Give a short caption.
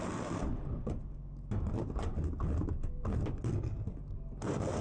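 Battery drill driving a hole saw through the steel sheeting of a wall.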